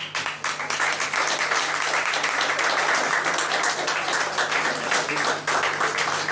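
Audience applauding: dense, continuous clapping that starts just after the introduction ends and thins out near the end.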